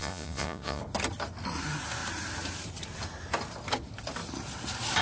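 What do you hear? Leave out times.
Scattered clicks, knocks and brief scrapes of hands working a 2009 Chevy Cobalt's plastic EVAP charcoal canister and its hose quick-connectors loose.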